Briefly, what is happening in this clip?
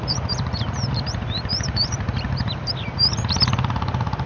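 Many small birds chirping in short, quick notes over a steady low engine hum.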